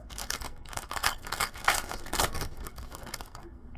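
A trading-card pack's plastic wrapper being crinkled and torn open by hand. It is a dense, crackly rustle that lasts about three seconds.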